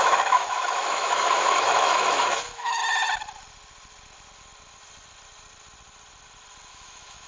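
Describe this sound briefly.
Cobalt parting tool cutting aluminum on a Taig mini lathe.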